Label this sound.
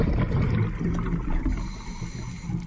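chainsaw, cockatiel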